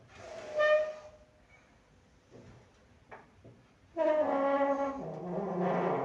Sound effects > Objects / House appliances
Rusty locker door squeal / creak
Opening slowly a locker with rusty hinges. Recorded with Redmi 9 NFC. Good for games and movies